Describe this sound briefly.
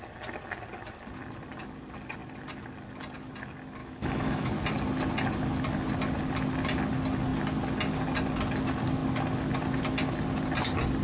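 Thick oatmeal bubbling and popping softly in a stainless steel saucepan.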